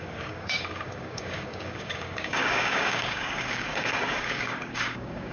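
Kitchen handling sounds: a sharp clink of dishware just under half a second in, among lighter clicks. About two seconds in, a steady rushing hiss starts and lasts about two seconds before cutting off.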